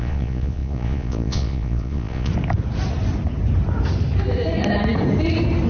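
Horse walking on sand arena footing: soft, scattered hoof steps over a low background rumble, with a faint voice starting about four and a half seconds in.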